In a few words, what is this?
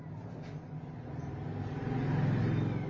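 parakeet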